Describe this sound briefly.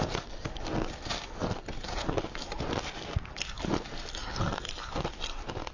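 Shaved ice being bitten and chewed close up: a dense, irregular run of crisp crunches.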